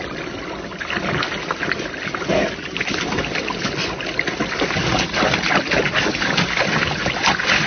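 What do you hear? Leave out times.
Water jets from a splash-pad sprinkler mat spraying and splattering, with a dog splashing about in the shallow water: a continuous irregular splashing.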